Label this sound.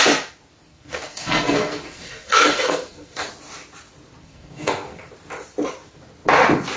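plastic toy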